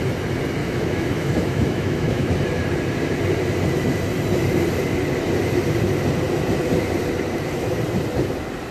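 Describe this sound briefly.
Electric commuter train pulling out alongside the platform: a steady rumble of wheels on rail.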